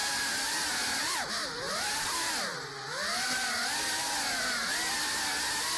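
GEPRC CineLog35 FPV drone's motors and propellers whining, the pitch sweeping up and down with the throttle, with two deep drops in pitch around one and a half and two and a half seconds in.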